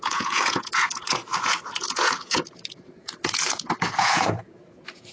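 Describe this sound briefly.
Foil wrapper of a sealed pack of football trading cards crinkling and tearing as hands lift it from its box and rip it open. The crackling is dense and nearly continuous.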